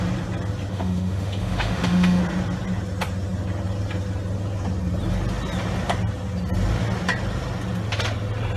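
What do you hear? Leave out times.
Jeep Wrangler engine running steadily at low revs as it crawls over rocks, with occasional sharp clicks and knocks along the way.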